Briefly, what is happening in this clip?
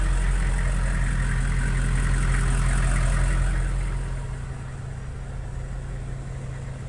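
Hummer H1's engine idling steadily, heard through the open doors.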